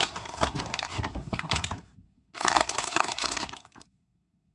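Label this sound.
plastic packaging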